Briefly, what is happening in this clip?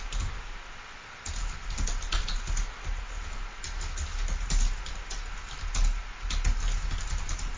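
Typing on a computer keyboard: a run of quick, irregular key clicks.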